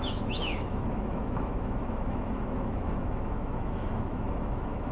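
Steady low hum of room noise, with two brief high chirps falling in pitch about half a second in.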